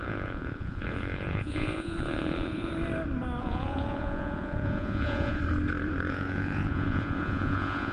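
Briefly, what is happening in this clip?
Supermoto motorcycle engine running under way, heard close up from the bike with wind noise.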